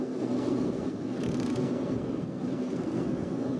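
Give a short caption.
Outboard motors running at high trolling speed, a steady engine hum under the rushing wake and wind.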